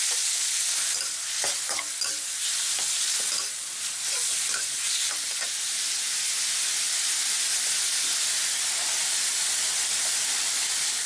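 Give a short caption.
Chicken breast and sliced chili peppers sizzling in a hot metal wok while a metal spatula stirs and scrapes against the pan. A steady frying hiss runs throughout.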